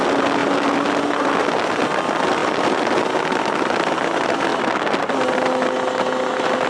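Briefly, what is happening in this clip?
1973 Datsun 240Z's straight-six race engine running hard, heard from inside the stripped cockpit over heavy wind and road noise.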